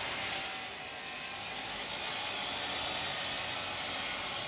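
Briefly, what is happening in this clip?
Makita LS1018L sliding compound miter saw running at speed, its blade cutting into a large PVC pipe as the pipe is turned against it. A steady, loud motor-and-blade noise with a high whine over it starts at once.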